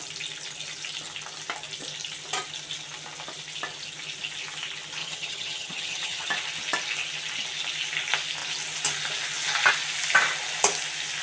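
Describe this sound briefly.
Sliced onions sizzling as they fry in a kadai, with a steady hiss, stirred with a perforated metal skimmer that clicks and scrapes against the pan now and then.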